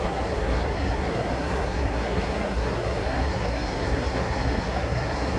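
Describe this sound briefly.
Steady, even rumbling background noise with no distinct events, strongest at the low end.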